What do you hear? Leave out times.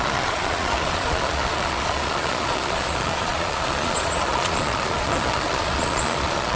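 Steady rushing of a shallow creek flowing over rocks.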